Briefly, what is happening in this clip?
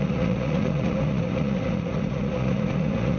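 35-foot Lightning powerboat running at speed, its engines holding one steady drone over the rush of its churning wake.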